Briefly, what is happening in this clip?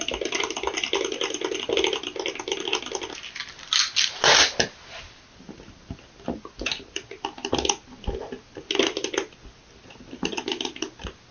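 LEGO bricks and Technic parts being handled and assembled: sharp plastic clicks and snaps as pieces are pressed together, with stretches of quicker rattling clatter from the parts and chain links.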